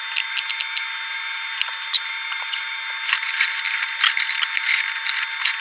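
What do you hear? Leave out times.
Sphodromantis praying mantis chewing on a locust.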